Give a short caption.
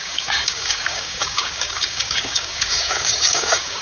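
Close-miked wet mouth sounds: lip smacks and tongue clicks, faint and irregular.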